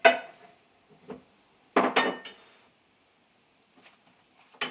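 Kitchen dishes and utensils being handled: several separate sharp clinks and knocks, the loudest about two seconds in, with a brief ring after it.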